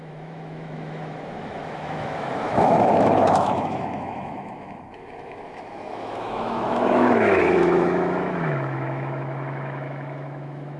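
Mercedes-Benz S 65 AMG Coupe's twin-turbo V12 driving past: a fast pass-by about three seconds in, the loudest moment, then a second swell about seven seconds in where the engine note drops in pitch and settles into a steady hum that fades as the car pulls away.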